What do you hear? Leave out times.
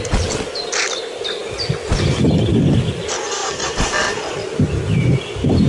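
Birds chirping in short calls over a steady low hum, with bouts of low rumbling on the microphone.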